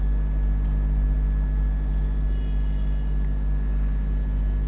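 Steady low hum of background noise, with a few faint steady whines above it.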